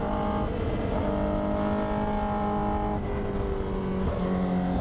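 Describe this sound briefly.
Honda CBR1000RR-R Fireblade SP's inline-four engine, breathing through an SC Project exhaust with the catalytic converter deleted, running hard through a series of bends. The revs rise and fall with the throttle, with several sudden drops in pitch at gear changes.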